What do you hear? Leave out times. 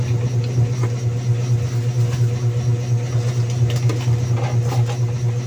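A steady low machine hum throughout, with faint clicks and smacks of someone eating roast chicken by hand. One sharp crack.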